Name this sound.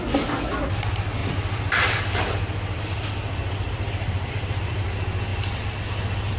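machine hum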